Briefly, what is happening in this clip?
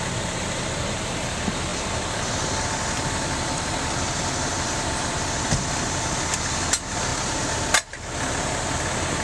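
Fire engine's engine running steadily, with a few brief knocks.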